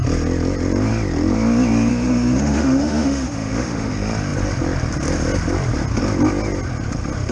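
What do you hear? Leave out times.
Enduro motorcycle engine being ridden hard on a rough dirt trail, revving up and dropping back over and over as the throttle is worked, with knocks and clatter from the bike over the bumps.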